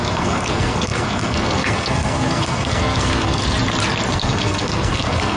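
Battered chicken thigh pieces deep-frying in 350-degree oil, the second fry for crispness: a steady sizzling bubble dotted with many small crackles.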